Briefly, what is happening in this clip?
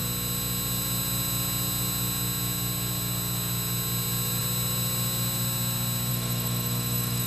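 Steady electrical mains hum with a buzz of several fixed higher tones above it, unchanging in level.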